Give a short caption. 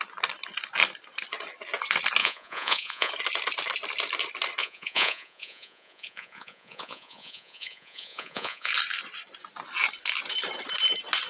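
A large bunch of keys jangling and clinking in repeated spells, with small clicks as keys are pushed into a doorknob and deadbolt lock.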